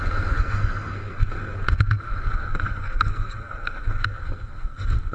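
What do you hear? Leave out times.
Skis sliding and hissing over snow on a downhill run, with wind buffeting the helmet camera's microphone as a steady low rumble.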